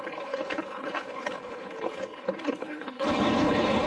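Talaria Sting electric dirt bike rolling along a gravel road with a faint steady motor whine and small crunches from the tyres. About three seconds in, the sound abruptly turns louder, to the rumble of wind and tyres on a dirt road at riding speed.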